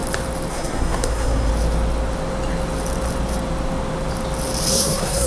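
Dry cookie-mix powder poured from a plastic pouch into a measuring cup: faint pouch crinkles and clicks, then a short hissy rustle of the mix about four and a half seconds in, with a faint steady hum underneath.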